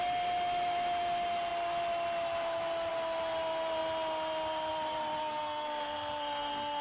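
Football commentator's long drawn-out goal cry, one held note that sinks slowly in pitch, over the noise of the stadium crowd.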